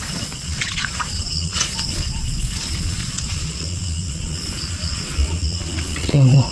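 Steady high-pitched trilling of insects in a night chorus, over a low rumble of handling noise with a few faint rustling clicks; a brief voice sounds near the end.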